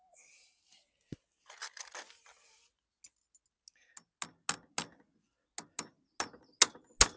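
Claw hammer driving nails through a galvanised steel nail plate into a timber rail: about ten sharp strikes in the second half, coming louder toward the end. Before that there are only a click and some faint handling rustle.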